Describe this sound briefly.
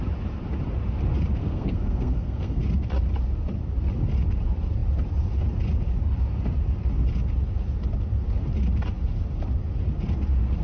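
Steady road noise inside a moving car.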